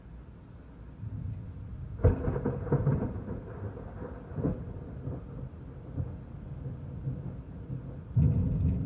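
Thunder: a sharp crack about two seconds in rolls on into a rumble for a couple of seconds and dies away, then a second loud rumble starts near the end.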